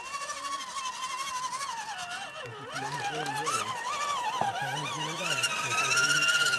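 Electric motor and gears of an RC scale crawler truck whining as it drives over muddy ground, the pitch rising and falling with the throttle. It gets louder near the end as the truck comes up close.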